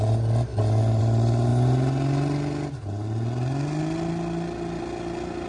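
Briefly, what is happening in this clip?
Big lifted truck's engine at high revs with its tires spinning in a smoky burnout.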